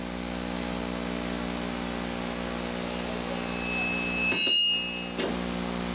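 A steady low hum made of several held tones, with brief higher tones and a short dip in level about four and a half seconds in.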